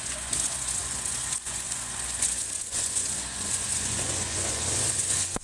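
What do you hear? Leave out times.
Kawasaki TJ45 two-stroke brush cutter running at high revs, its pitch wavering up and down as the cutting head is swung through thick grass.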